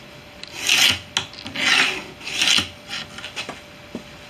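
Pencil drawn along the edge of a steel square across a white-faced plywood board, marking a line: three strokes about a second apart.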